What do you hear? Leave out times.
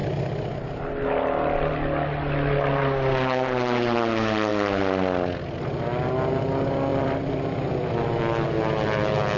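Electric motor and propeller of a Durafly Brewster Buffalo foam RC model warplane in flight: a propeller buzz whose pitch sweeps up and down several times over a steady rush of air.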